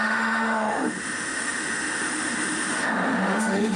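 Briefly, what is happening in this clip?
EMG loudspeaker sound of a myotonic discharge.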